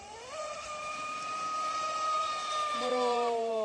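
High-revving whine of an RC speedboat's Leopard 4074 2200 kV brushless electric motor on 6S. It climbs in pitch about half a second in as the boat accelerates, holds steady, then falls in pitch near the end as the boat passes by.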